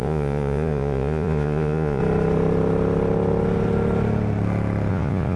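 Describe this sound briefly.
Motorcycle engine running under way at road speed.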